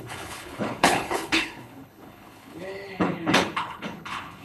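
Dishes and kitchenware clinking and knocking as they are handled and wrapped for packing, with a few sharp strikes about a second in and again past three seconds.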